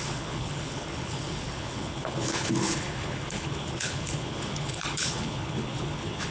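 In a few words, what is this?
scissors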